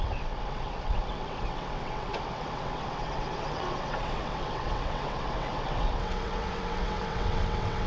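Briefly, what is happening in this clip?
Airbus H145 D3 helicopter's twin turboshaft engines running steadily with the rotor turning on the ground: a constant turbine whine over a heavy low rumble and rotor beat.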